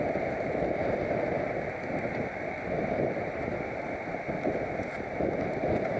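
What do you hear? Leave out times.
Wind rushing over a helmet-mounted camera's microphone while riding a road bike at speed, mixed with road noise.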